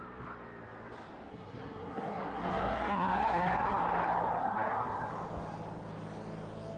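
Mercedes-AMG GT 63 S E Performance's twin-turbo V8 running hard as the car slides through a corner with its tyres squealing. The sound swells to its loudest about three seconds in as the car passes close by, then fades as it drives away.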